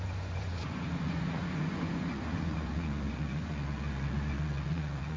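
A low, steady mechanical hum that shifts in pitch about half a second in, over faint background noise.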